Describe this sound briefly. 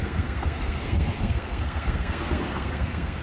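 Small waves washing over a rocky shore, with wind rumbling on the microphone.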